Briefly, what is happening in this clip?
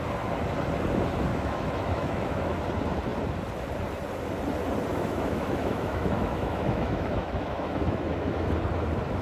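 Formation of military helicopters flying overhead, a steady loud drone of rotors and engines.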